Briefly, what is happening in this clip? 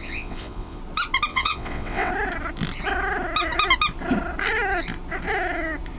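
A five-week-old puppy growling over and over as it bites and tugs at a stuffed toy.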